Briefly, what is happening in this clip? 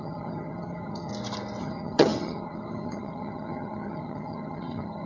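A steady electrical hum made of several fixed tones.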